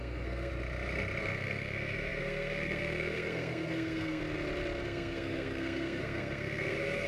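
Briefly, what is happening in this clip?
Sport motorcycle engine running under way, its pitch rising and falling again and again as the rider accelerates out of and rolls off into a string of tight curves.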